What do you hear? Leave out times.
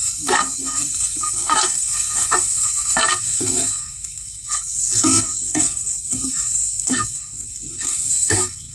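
Fine vermicelli with condensed milk sizzling in a frying pan over low heat while a metal spatula stirs it, scraping and tapping against the pan bottom in quick, irregular strokes.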